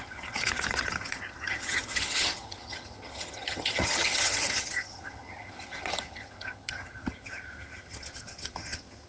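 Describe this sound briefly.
Terriers' paws scratching and digging in loose forest soil and woody debris.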